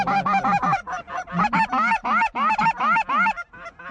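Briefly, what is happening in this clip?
A large flock of geese calling overhead: many honks and yelps overlapping into a near-continuous din, with a few brief lulls.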